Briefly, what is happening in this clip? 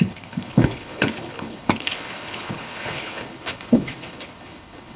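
Soft wet squishing and small ticks of hands squeezing raw sausage meat along a filled casing and twisting it off into links.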